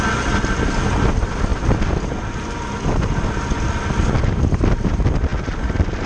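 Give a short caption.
Valtra A93 tractor's four-cylinder diesel running steadily under load, driving an Agrimaster KP 2600 flail mower that is cutting grass.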